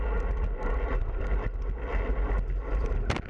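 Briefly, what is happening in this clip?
Wind buffeting a camera mounted on a bicycle ridden at speed: a loud, steady low rumble.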